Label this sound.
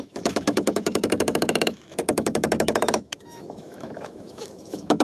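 hammer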